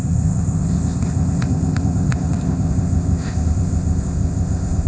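Steady low hum of a boat motor running as the boat trolls, with a constant high-pitched whine above it. Four short clicks come between about one and two and a half seconds in.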